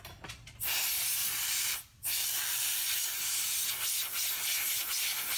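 Compressed-air nozzle hissing in two blasts, a short one starting about half a second in and a longer one of about three and a half seconds after a brief break, blowing excess separator off a dental stone cast.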